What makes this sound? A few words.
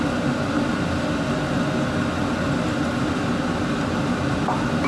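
spoon and pan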